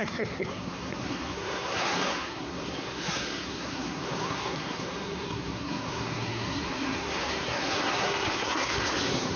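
Small Gulf surf washing up the beach in swells, with wind on the microphone and the faint steady drone of jet skis offshore midway through. Three short falling calls sound at the very start.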